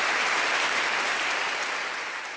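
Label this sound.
applause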